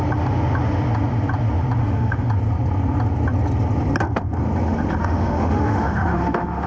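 410 sprint car's V8 engine running at low revs with a steady rumble, the car sitting and then rolling slowly on dirt. One sharp click near the middle.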